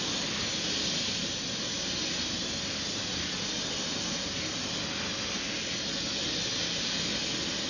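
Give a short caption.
Hand spray gun spraying A1 acrylic composite with accelerator, a steady loud hiss of atomising compressed air, with a faint steady tone underneath.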